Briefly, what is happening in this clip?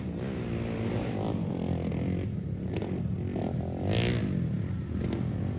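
Dirt bike engines revving on a dirt track, their pitch rising and falling again and again as the riders open and close the throttle.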